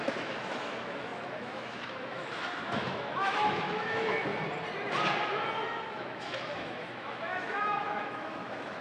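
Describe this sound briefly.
Ice hockey game in a rink.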